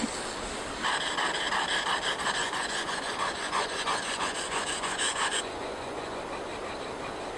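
Steel hook knife blade honed on a round sharpening puck: quick back-and-forth scraping strokes, about three or four a second, with a slight metallic ring. The strokes stop abruptly a little after halfway.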